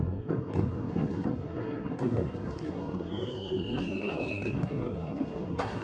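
Many distant fireworks going off across a city: a continuous rumble and crackle of far-off bursts, with sharper bangs scattered through. A falling whistle sounds about three seconds in.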